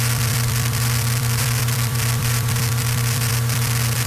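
Steady low electrical hum with hiss and faint crackle from a microphone whose noise suppression is switched off.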